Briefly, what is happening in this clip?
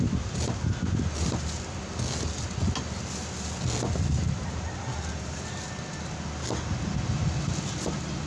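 A knife knocking on a cutting board as ingredients are sliced by hand: about ten sharp taps at uneven spacing, over a low rumble of wind on the microphone.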